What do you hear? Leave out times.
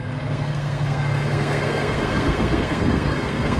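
Tractor's diesel engine running steadily, heard from inside the cab while it pulls a row-crop hoe cultivator through the field.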